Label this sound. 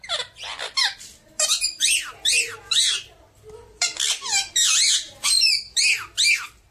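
parakeet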